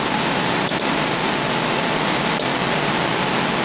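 Computer mouse button clicks, faint against near silence: a quick double click about a second in and a single click later.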